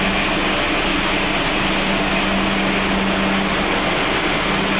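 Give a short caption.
Machinery of a snack pellet extrusion line running: a loud, steady mechanical drone with a constant low hum.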